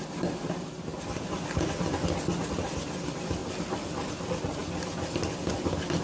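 Wire whisk stirring thin batter in a glass bowl, with irregular light clicks and taps of the wires against the glass.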